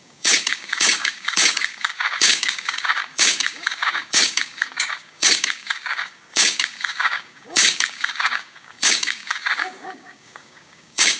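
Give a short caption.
Semi-automatic AR-15 rifle firing .22 LR rounds.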